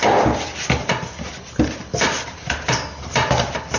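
Wholemeal pizza dough being kneaded by hand in a metal mixing bowl: irregular pushing and rubbing sounds, with several sharp knocks and clatters of the bowl as it is worked.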